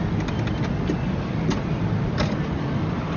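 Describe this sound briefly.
Steady rushing noise from small electric ventilation fans in a camper van, with a few sharp clicks as switches on the fans are pressed.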